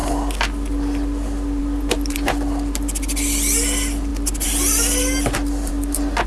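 A precision screwdriver backs small screws out of a folding knife, making faint rising squeaks twice around the middle, along with a few light metallic clicks as the parts are handled. A steady low hum runs underneath.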